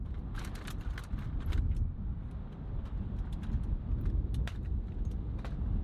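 Light metal clicks and rattles of an aluminium folding walker being gripped and moved, coming in quick irregular clusters, over a steady low rumble.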